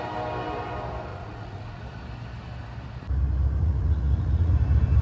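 A distant diesel locomotive approaching, with a steady humming tone that fades away. About three seconds in, this gives way abruptly to the loud, pulsing low rumble of a Wabtec diesel locomotive's engine close by at the platform.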